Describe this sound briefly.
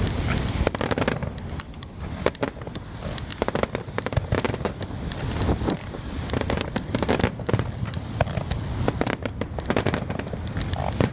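Aerial fireworks display: shells bursting with repeated bangs and crackle.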